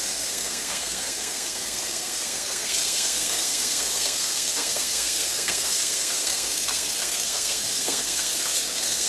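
Kitchen faucet running steadily as hair is rinsed under the stream: a faint, even hiss of water that gets slightly louder about two and a half seconds in.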